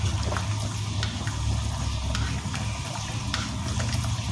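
Cornstarch-thickened asado sauce bubbling in a wok as a spatula stirs it, with scattered small pops and clicks.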